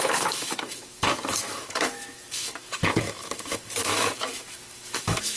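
Cardstock and paper being handled and slid across a scrapbook layout as a photo mat is positioned to be stuck down: quiet rustling and sliding of card, with three sharp clicks or taps spread through it.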